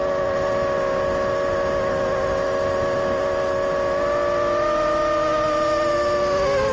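Electric motors and propellers of a low-flying radio-controlled model aircraft, whining steadily at several close pitches that waver as the throttle changes; the pitch dips about four and a half seconds in and rises again near the end.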